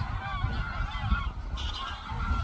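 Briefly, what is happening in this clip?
A large flock of wild geese calling, with many honking calls overlapping continuously, over a steady low rumble.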